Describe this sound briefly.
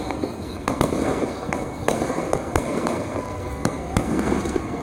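Street fireworks and firecrackers going off around the neighbourhood: a dozen or so sharp bangs and pops at uneven intervals over a steady crackle of more distant fireworks.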